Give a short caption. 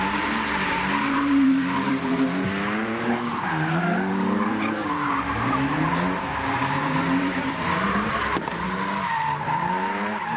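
Cars drifting, their engines revving up and down over and over while the tyres squeal and skid on the pavement.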